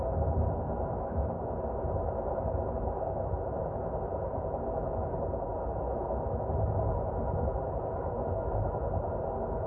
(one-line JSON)
{"title": "In-Route, Texas Eagle, TX, USA - Texas Eagle Amtrak, Contact Mics on Window", "date": "2015-12-25 11:10:00", "description": "Recorded with a pair of JrF contact mics and a Marantz PMD661.", "latitude": "30.73", "longitude": "-97.44", "altitude": "177", "timezone": "America/Chicago"}